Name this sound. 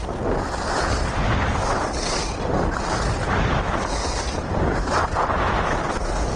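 wind, skis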